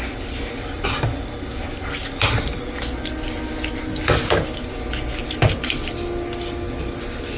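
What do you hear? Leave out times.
Wooden spoon stirring a thick, wet corn batter in a glass mixing bowl, with about ten sharp knocks of the spoon against the glass spread through the stirring.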